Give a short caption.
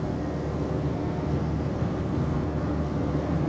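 Large Volvo wheel loader's diesel engine running steadily with a constant droning tone.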